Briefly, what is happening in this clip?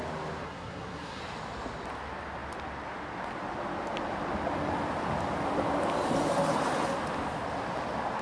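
Urban traffic ambience fading in.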